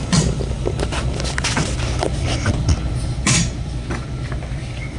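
Footsteps and shuffling of a procession moving across a room, with a few scattered sharp knocks, the loudest about three and a half seconds in, over a low steady hum.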